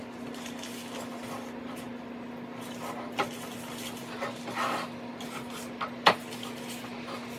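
Butter being rubbed by hand into the cups of a metal muffin tin: faint rustling of the butter's paper wrapper and a few light clicks and taps against the tin, the sharpest about six seconds in, over a steady low hum.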